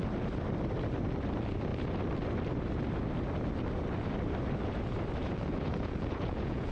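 Steady wind buffeting on the camera microphone of a moving motorcycle, with the Kawasaki KLE500's parallel-twin engine running underneath at road speed.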